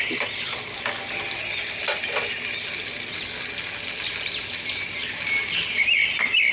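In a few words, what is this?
deep frying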